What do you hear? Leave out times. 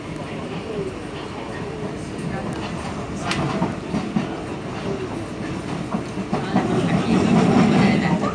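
Inside an SMRT C151B train car running on elevated track: steady rumble of wheels on rail, with scattered clicks and knocks.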